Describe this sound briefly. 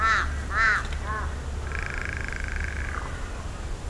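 Crow cawing.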